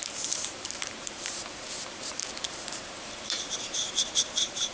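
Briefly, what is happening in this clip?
Flat paintbrush dragging sticky watercolour across paper: faint scratchy, tacky strokes with small clicks. The paint is gummy enough to cling to the brush.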